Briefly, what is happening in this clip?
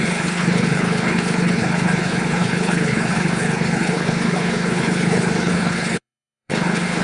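A steady engine hum, like a motor idling.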